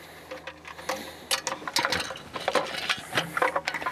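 Irregular metallic clicks and rattles from a folded metal portable camping table's frame and locking pins being handled, ahead of being unfolded.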